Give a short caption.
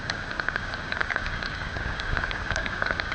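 Shallow monsoon stream rushing over rocks as a steady hiss of water.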